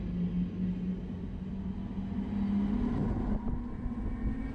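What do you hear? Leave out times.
NS ICMm 'Koploper' electric multiple unit pulling away and accelerating past.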